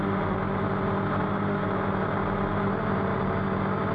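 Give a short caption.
DJI Phantom quadcopter's motors and propellers humming steadily in flight: a loud, even buzz whose pitch wavers slightly. It is heard close up through the camera on the drone.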